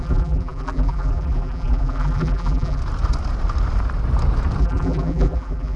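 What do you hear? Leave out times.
Mountain bike descending a dirt downhill trail at speed: wind buffeting the microphone over the rumble of tyres on dirt, with scattered rattles and knocks from bumps.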